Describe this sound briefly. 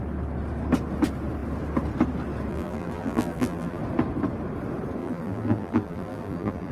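Miniature railway coaches and flat wagons rolling past on the track: a steady rumble of wheels on rail, with irregular sharp clicks and knocks as the wheels cross the rail joints.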